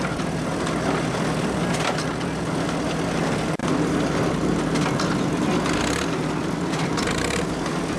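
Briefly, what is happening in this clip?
Vintage pick-up baler at work: its own engine runs steadily through the belt drive while the baler mechanism clatters.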